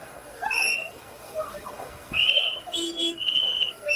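A hand whistle blown in short blasts, a few in a row with two slightly longer ones in the middle. These are the signals used to direct a crane lifting a steel girder into place over the track. Onlookers' voices murmur underneath.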